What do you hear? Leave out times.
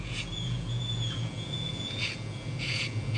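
Corded Andis single-blade hair clipper running with a steady buzz while cutting hair over a comb.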